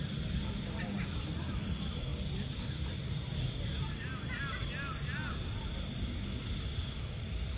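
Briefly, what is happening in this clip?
Night insect chorus: crickets chirring in a steady, rapid, even high-pitched pulse.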